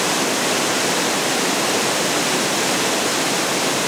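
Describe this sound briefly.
Steady rushing roar of water overflowing a dam's concrete spillway and cascading down the rock face below, a high-water release from a reservoir swollen by heavy rain.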